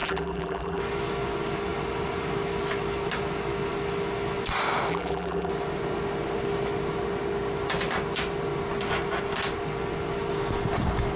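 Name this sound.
metal tools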